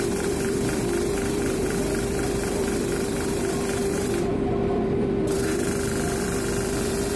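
Electric motor driving a sanding wheel, with a wooden Windsor chair stick pressed and turned against the abrasive: a steady motor hum under a loud rasping hiss of sanding. About four and a half seconds in, the hiss drops away for about a second while the motor hum carries on.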